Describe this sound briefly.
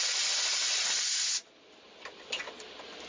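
Compressed air hissing from a blow gun in short blasts, cooling the heated aluminum bedside panel.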